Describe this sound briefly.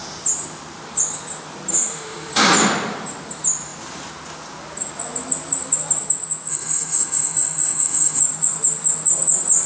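Black redstart calls.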